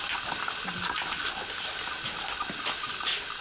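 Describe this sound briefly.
Irregular light crackling and tapping, a few sharper taps among them: a dragonfly fluttering against surfaces, a sound first taken for footsteps in dry leaves.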